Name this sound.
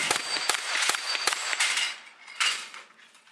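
gunshots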